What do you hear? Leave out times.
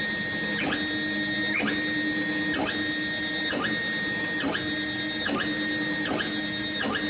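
Stepper motors of a Gravograph IS 600 engraver, retrofitted with 2M542 stepper drivers, moving the head through a 45-degree pocketing toolpath.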